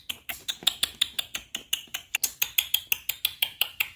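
Rapid, slightly uneven series of short smacking clicks, about seven or eight a second: chewing and lip-smacking noises made by mouth to imitate a baby doll eating.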